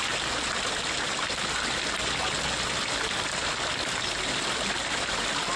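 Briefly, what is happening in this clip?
Water from the Fontana del Pantheon's spouts splashing steadily into its marble basin: an even, unbroken rush of falling water.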